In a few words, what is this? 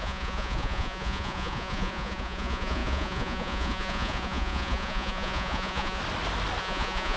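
stream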